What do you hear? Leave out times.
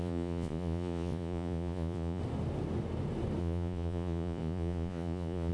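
Airbus airliner's wing-mounted turbofan engines, heard from inside the cabin, spooling up to takeoff power.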